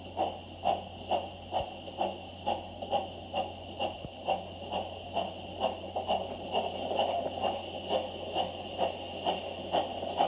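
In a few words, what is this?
steam locomotive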